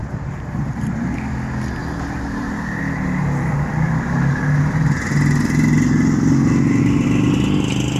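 2017 BMW R1200GS Adventure's boxer twin engine running at idle, with a steady low exhaust note that grows louder in the second half.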